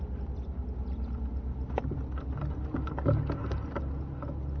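Fishing net being hauled in by hand over the side of a small boat: water dripping and splashing off the net, with a few sharp clicks and knocks against the boat, about two seconds in and in a cluster a second later. A steady low rumble runs underneath.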